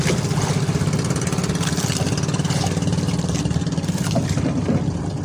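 Small boat engine idling with a steady, rapid putter, with a couple of light knocks near the end.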